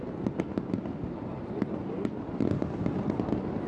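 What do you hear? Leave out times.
Fireworks going off.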